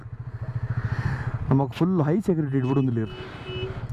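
Motorcycle engine running with wind noise under a man talking. Near the end a steady high beep sounds for about a second.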